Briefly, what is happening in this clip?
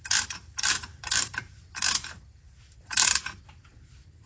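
Ratchet wrench clicking in about eight short bursts as the handle is swung back and forth, tightening the fill plug on a transfer case.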